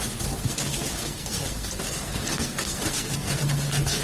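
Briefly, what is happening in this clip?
Cotton fabric ties rustling softly as they are handled and tied into a bow, with scattered small ticks and brushes from the handling.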